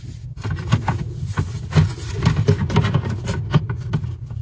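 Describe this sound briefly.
Irregular light clicks, taps and rattles of an ASUS ROG Zephyrus M GM501 laptop's bottom cover panel as it is pulled and pried off the chassis by hand.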